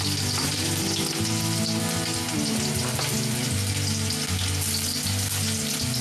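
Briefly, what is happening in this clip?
Chopped onion frying in hot oil in an iron kadhai, sizzling and crackling as it is stirred with a spatula.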